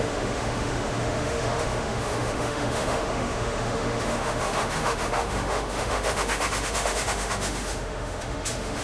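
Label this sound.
knife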